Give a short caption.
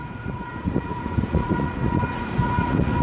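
A railway level-crossing alarm sounds a steady, multi-pitched tone as KiwiRail diesel locomotives approach hauling a container train. Wind buffets the microphone irregularly throughout.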